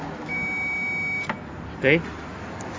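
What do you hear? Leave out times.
Power Probe 3 circuit tester beeping.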